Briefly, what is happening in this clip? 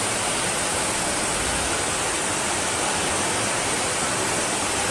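Floodwater rushing, a loud steady dense noise like a waterfall.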